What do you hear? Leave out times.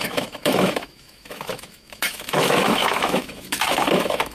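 A broad-bladed knife chopping and crushing honeycomb coal briquettes in the bottom of a plastic pot.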